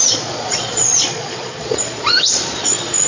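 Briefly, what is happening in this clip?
Young macaque screaming.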